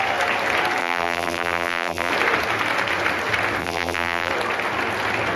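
Audience applauding, with steady clapping from a seated crowd.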